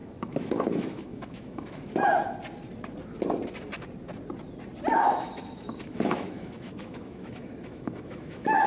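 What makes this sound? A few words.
tennis rally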